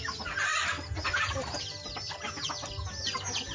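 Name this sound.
chicken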